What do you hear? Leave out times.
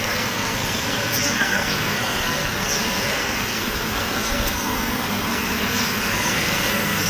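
Electric inflatable air blower running steadily, keeping the slide inflated.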